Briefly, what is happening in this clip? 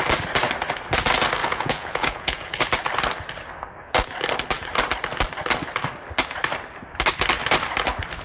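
Ground fountain firework spraying crackling sparks: a dense, rapid run of sharp pops that thins briefly a few times.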